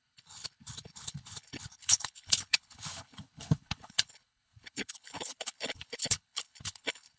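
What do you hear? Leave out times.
Workbench handling noises.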